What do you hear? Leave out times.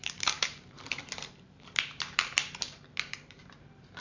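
Plastic lollipop wrapper crinkling and rustling as it is cut with small scissors and pulled off, in an irregular run of clicks and rustles.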